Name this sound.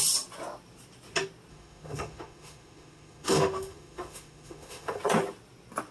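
kitchen tap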